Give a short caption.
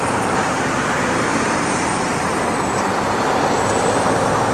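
Freight train cars rolling past, wheels clattering on the rails.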